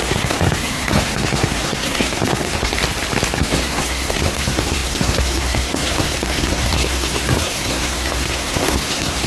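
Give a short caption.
Steady rain falling on leaves, grass and ground, with many separate drop hits ticking close to the microphone.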